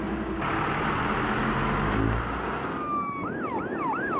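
Fire engine running with a loud rushing noise, then about three seconds in its siren starts with a fast up-and-down yelp, about three sweeps a second.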